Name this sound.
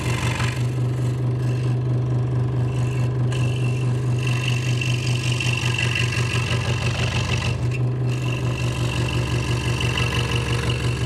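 scroll saw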